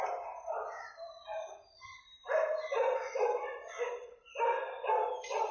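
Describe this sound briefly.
Dogs barking over and over, the barks coming thick and overlapping, with a few drawn-out howls mixed in.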